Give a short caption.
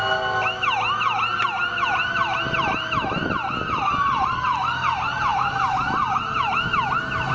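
Several emergency-vehicle sirens from a fire engine, a rescue squad truck and an ambulance sound together, overlapping. Early on, slow wailing tones slide downward.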